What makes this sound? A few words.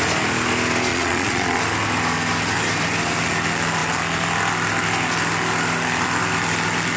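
wood chipper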